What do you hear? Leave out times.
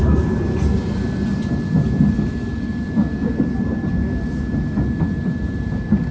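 Passenger train running, heard from inside the carriage.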